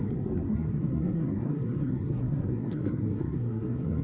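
Steady low roar of an airliner's engines and airflow, heard inside the passenger cabin.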